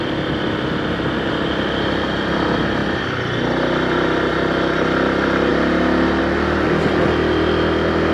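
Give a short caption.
Honda PCX160 scooter's single-cylinder engine running under way, its pitch rising and falling as the throttle is eased off and opened again a few times.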